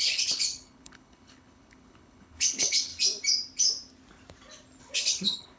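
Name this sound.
puppy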